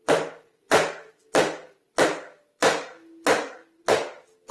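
A round metal cake pan full of batter being lifted and knocked down on a wooden counter over and over, about eight even knocks at a little under two a second, to drive the air bubbles out of the batter before baking.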